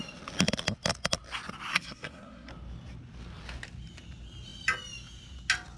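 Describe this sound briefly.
Scattered clicks, knocks and clatter of hands handling tools and shifting the camera under the truck.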